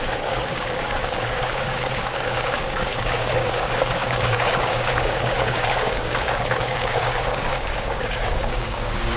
Unnamed Road, Czechia - waterstream winter
Sedimentation lakes of Počerady Power plant.
12 January, ~13:00